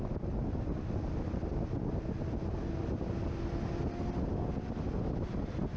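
Heavy wind buffeting on an outside-mounted microphone at track speed, over the C6 Corvette Z06's 7.0-litre LS7 V8 running under power down the straight, its engine note faintly rising through the middle.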